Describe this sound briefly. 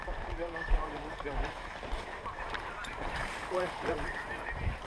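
Footsteps and crackling brush as someone pushes quickly through dense forest undergrowth, with irregular knocks and snaps.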